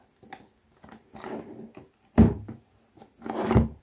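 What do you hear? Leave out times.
Hands handling a perfume box wrapped in cellophane: faint crinkling and rubbing of the plastic film.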